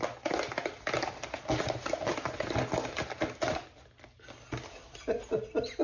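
Small cardboard box being handled: a quick run of taps, knocks and scrapes of cardboard against hands as it is turned and shaken, then softer cardboard rubbing near the end as the flap is pulled open.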